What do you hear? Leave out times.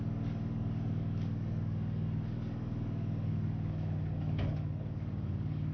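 Wood-Mizer portable sawmill's engine running steadily at constant speed, not under cutting load, with a few faint clicks.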